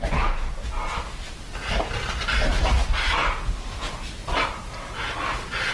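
Two bulldogs, an Old English Bulldog and a French Bulldog, make short breathy bursts and barks in quick irregular succession as they play. Low thumps sound underneath, loudest about two and a half seconds in.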